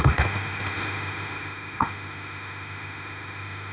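Computer keyboard typing: a quick run of keystrokes at the start and one more key press about two seconds in, then only a faint steady room hum.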